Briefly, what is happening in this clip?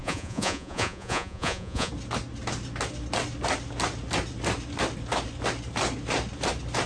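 Group body percussion.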